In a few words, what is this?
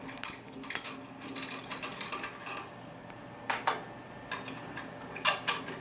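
allen key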